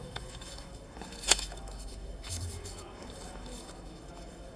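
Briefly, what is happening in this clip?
Paper craft pieces being handled, glued and pressed down.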